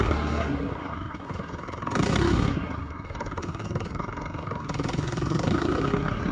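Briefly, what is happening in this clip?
Truck engine idling with a steady low hum, heard from inside the cab.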